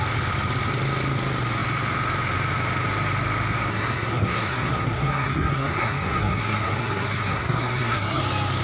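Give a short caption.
Steady road traffic and vehicle engine noise with indistinct voices mixed in.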